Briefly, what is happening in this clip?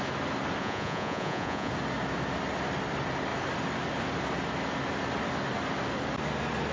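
Antique fire engines running steadily at pumping speed while drafting water, their engine and pump drone mixed with the steady hiss of the water streams.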